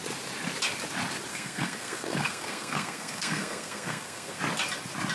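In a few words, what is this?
horse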